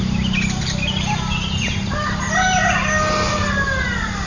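A rooster crowing once, faintly: one long call of about two seconds that falls away at the end. Small bird chirps come before it, over a steady low background noise.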